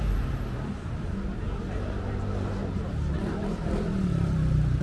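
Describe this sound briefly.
Road traffic passing close by on a busy town street: cars, vans and a motor scooter driving past in a steady rumble.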